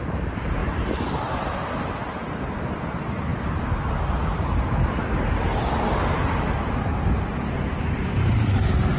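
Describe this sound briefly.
Road traffic passing on a city street: a steady low rumble of engines and tyres.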